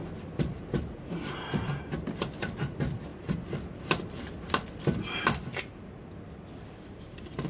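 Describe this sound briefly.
Irregular metallic clicks and knocks of hand tools working on the rusted fixings of a car exhaust's front flexi pipe from underneath, the clicking coming in quick runs like a ratchet being worked.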